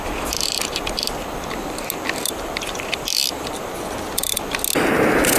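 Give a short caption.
Light clicks of a spinning reel and rod being handled.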